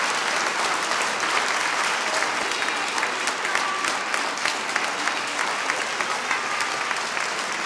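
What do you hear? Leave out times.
A large congregation applauding in a church: dense, steady clapping from many hands.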